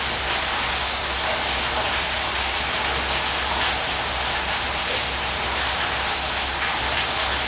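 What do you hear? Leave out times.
Waterfall: a steady rushing hiss of falling water that stays even throughout.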